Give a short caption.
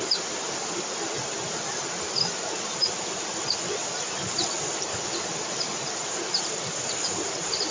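River rapids rushing over rocks, a steady watery rush, with short high chirps scattered throughout.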